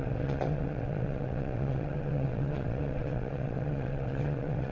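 Steady low mechanical hum of running machinery, with a couple of faint knocks about half a second in.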